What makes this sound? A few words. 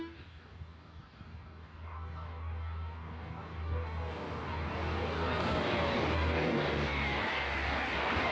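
train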